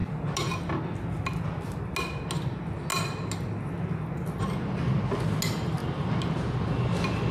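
Metal spoon stirring thick yogurt marinade in a glass bowl, scraping and clinking against the glass now and then, with a few sharper clinks standing out. A steady low hum runs underneath.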